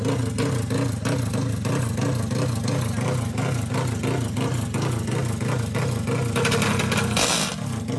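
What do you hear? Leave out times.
Four-stroke single-cylinder drag bike engine, a Honda Sonic 150 fitted with a CBR fuel-injected engine, running loud at a steady fast idle with an even exhaust pulse while it waits to launch.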